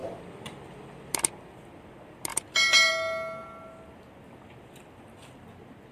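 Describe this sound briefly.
Metal spoon clinking against a glass bowl: a few light clicks.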